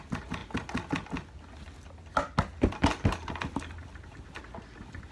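Rapid, even clicking, about five ticks a second, as a hand works at the carpet pile. It fades out under one and a half seconds in, followed by a few louder knocks a little before the middle, then only scattered faint ticks.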